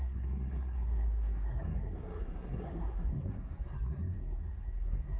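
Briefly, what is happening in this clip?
MGB GT's four-cylinder engine heard from inside the cabin, running at low revs in slow traffic.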